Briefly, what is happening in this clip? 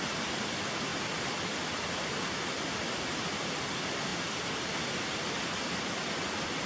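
Steady rush of a fast mountain river.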